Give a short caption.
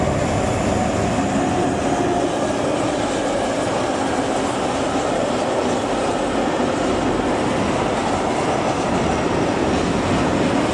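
Diesel-hauled freight train of tank wagons passing at close range.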